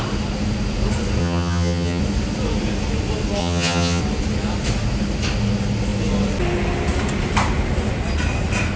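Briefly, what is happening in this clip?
Steady low mechanical hum with people talking in the background and a few light clicks.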